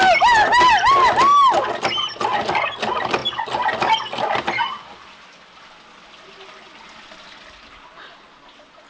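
Red cast-iron hand pumps being worked fast: each handle stroke brings a squeak that rises and falls, about three a second, with clanks of the handles. This lasts about five seconds, then gives way to a softer steady hiss of water running down wooden troughs.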